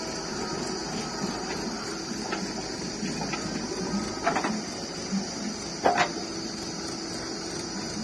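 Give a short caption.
JCB 3DX backhoe loader's diesel engine and hydraulics running steadily as the backhoe digs soil, with a few sharp knocks from the bucket and falling clods.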